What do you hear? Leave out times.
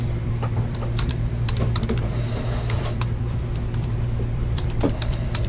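Computer keyboard being typed on in short, irregular runs of key clicks, over a steady low hum.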